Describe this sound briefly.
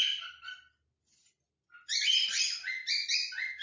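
Cockatiel chattering.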